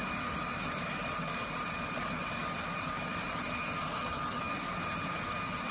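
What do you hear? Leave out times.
Dazzini PD1500 diamond wire saw running steadily as its wire cuts through Carrara marble: a continuous machine rumble with a steady high whine.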